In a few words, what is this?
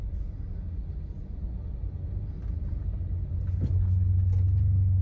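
car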